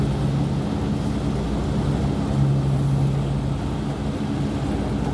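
Crop threshing machine running at a steady speed, a loud continuous drone with a humming tone, as bundles of dry stalks are fed into its drum.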